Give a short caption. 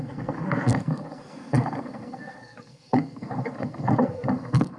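Mountain bike riding along a dirt trail: tyres rolling and crunching over the ground, with the bike rattling and knocking over bumps. The noise is broken.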